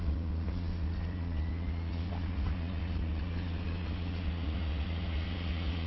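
Steady low machine hum, with a faint high whine slowly rising in pitch.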